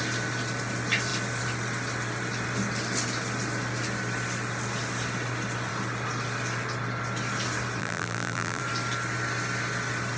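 Bathtub shower water running steadily while a dog is being washed, with a low steady hum underneath.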